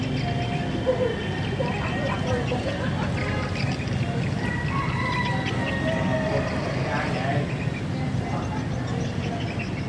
Trương Định, Châu Phú B, Châu Đốc, An Giang, Vietnam - Châu Đốc, Vietnam 01/2020
Châu Đốc soundscapes - chanting, swift farm, street sound, neighbors talking, laughing ** I was told that the old lady next door died, and these chants are part of ritual (catholic) after 100 days of mourning .... this is my personal favorite sound recording up to date, I was waiting for a moment on my recent trip to Vietnam, though it will be more nature like, but this one exceeded my expectations, please enjoy ...
Châu Đốc, Tỉnh An Giang, Việt Nam, 26 January 2020